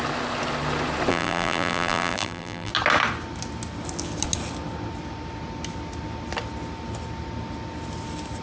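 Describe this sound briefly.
Pork stew simmering in a frying pan with a steady bubbling hiss while a wooden spatula stirs it.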